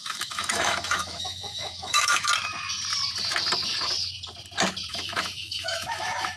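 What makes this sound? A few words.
rooster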